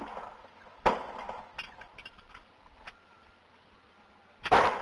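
Gunshots: a single sharp crack at the start, another about a second in and a faint one about three seconds in, then a rapid volley of loud shots beginning near the end, over steady hiss.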